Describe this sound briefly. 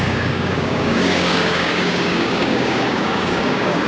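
Street traffic with a motor vehicle's engine running close by.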